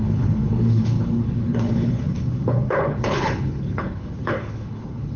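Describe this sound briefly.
A small hand trowel scraping and scooping potting soil in a planter, with irregular scrapes and clinks.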